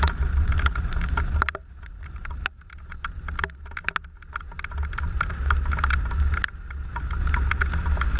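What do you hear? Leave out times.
Wind rumble and buffeting on the camera microphone of a maxi-scooter riding at speed in the rain, mixed with the hiss of tyres on the wet road and irregular crackles of raindrops striking the camera.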